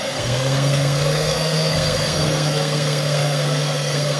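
Small brushed DC motor, a starter-type motor with a pinion gear on its nose, spun by a homemade PWM motor controller as the throttle is pressed: it speeds up over the first half second, then runs with a steady whir.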